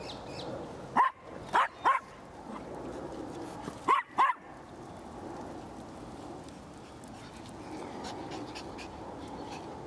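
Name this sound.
dog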